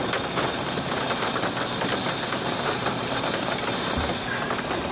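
Rain falling on the car, a steady hiss with scattered sharp ticks from drops and hail striking the body and glass.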